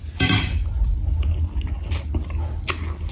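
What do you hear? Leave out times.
Close-up eating sounds.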